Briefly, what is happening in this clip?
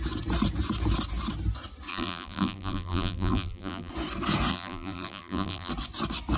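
Plastic spoon stirring thick plaster of Paris in a paper cup, scraping against the cup's sides and bottom in a continuous irregular scrape.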